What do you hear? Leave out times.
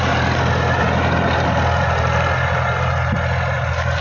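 Sonalika DI-50 RX tractor's diesel engine running steadily under load as it pulls a rotavator through the soil.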